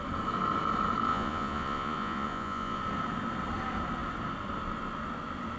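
Motorcycle riding along at road speed: wind rushing over the microphone, with the bike's engine running steadily underneath and swelling briefly about a second in.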